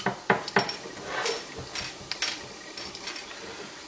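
Quick metallic clicks and clinks from a hinged metal jig-head mold being worked open and hooked jig heads being popped out of it onto a countertop. A rapid run of sharp clicks comes in the first second, then fainter, scattered taps.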